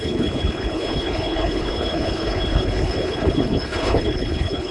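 WDG4D diesel-electric locomotives with EMD two-stroke engines running at close range: a steady low engine rumble with a thin, steady high whine over it. A short burst of broader noise comes about four seconds in.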